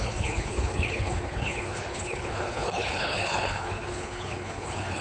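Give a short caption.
Outdoor ambience.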